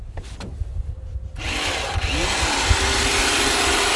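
Portable electric winch starting up about one and a half seconds in and running steadily with a motor whine as it reels in cable, pulling the mini truck forward onto the trailer. Wind rumbles on the microphone before it starts.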